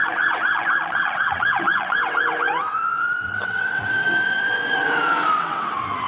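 Police car siren on a fast yelp, about five quick up-and-down sweeps a second. About two and a half seconds in it switches to a wail that rises, holds, and then slowly falls.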